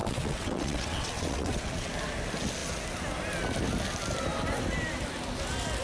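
Outdoor wind buffeting the microphone with a constant low rumble, under indistinct voices of passers-by that come and go.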